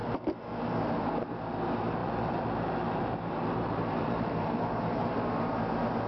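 High-voltage arc from a pole-mounted distribution transformer ("pole pig") burning at a capacitor: a loud, steady buzzing crackle with a hum running through it, cutting off abruptly at the end.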